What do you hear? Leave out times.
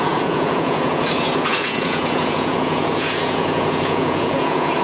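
A Thai State Railway diesel locomotive's engine running steadily beside the passenger carriages, with a constant hum and whine.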